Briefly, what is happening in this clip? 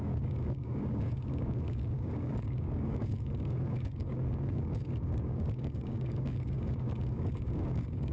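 Speedboat running at speed: a loud, steady, low rumble of engine and rushing wind, with wind buffeting the microphone.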